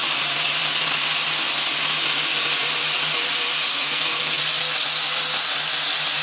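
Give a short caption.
Angle grinder with an abrasive cut-off disc, guided on a sliding rig, cutting through thick steel plate: a steady high-pitched whine with a grinding hiss.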